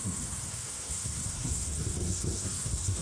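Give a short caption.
Wind buffeting the microphone and road noise of a motorcycle moving downhill: a steady rush with an uneven low rumble.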